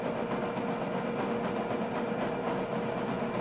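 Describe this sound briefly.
Ridgid K50 sectional drain machine running, its electric motor spinning the cable in the drain line with a steady whine and rattle.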